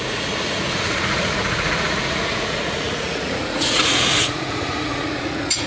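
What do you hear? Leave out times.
A charcoal forge fire, fanned by a blower, makes a steady rushing noise with a low hum while a machete blade heats in it for tempering.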